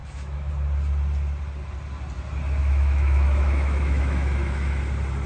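A motor vehicle passing by: a low rumble with tyre hiss that swells, peaks about halfway through and fades near the end.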